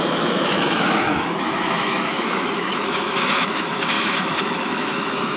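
Handheld gas torch on a yellow fuel cylinder running with a steady hiss while it burns old upholstery remnants off the coil springs of a bench seat.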